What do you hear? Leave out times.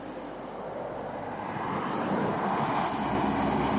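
A lorry drives past on the road.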